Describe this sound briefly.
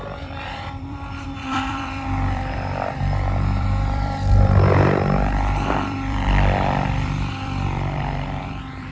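Banshee 850 radio-controlled model helicopter flying, its motor and rotor tone gliding up and down in pitch.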